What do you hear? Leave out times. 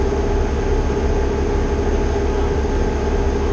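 Heavy machine's engine running steadily at a constant speed, a low drone with a steady hum.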